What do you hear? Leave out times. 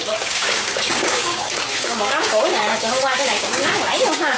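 Tap water running and splashing onto leafy greens being rinsed in a plastic basin, with the clatter of handling leaves and bowls.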